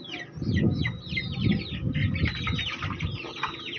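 Many birds chirping all through, a fast, overlapping run of short, high, quickly falling notes. From about half a second in to past three seconds, louder low muffled bumps and rumbles come and go.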